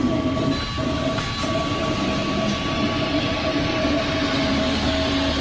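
Ultimaker 3D printer running a print: its motors whine in steady tones that break off and resume every second or so as the print head moves, over a steady hiss. The sound cuts in abruptly just after the start.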